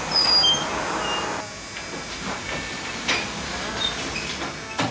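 A shop door being opened: a sharp clack followed by a few brief high ringing tones and a short rustle, then low steady room sound with a sharp knock near the end.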